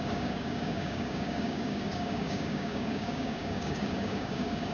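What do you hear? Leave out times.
Steady room hum and hiss, with a few light clicks and taps of a motherboard and screwdriver being handled on an acrylic case.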